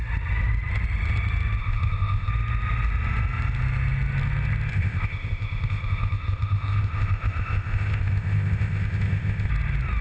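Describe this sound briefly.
Honda VFR750 motorcycle's V4 engine running at speed.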